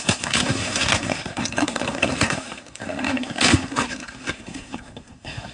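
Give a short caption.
Cardboard box lid being worked loose and slid off, cardboard scraping and rubbing on cardboard in a run of sharp scrapes and rustles.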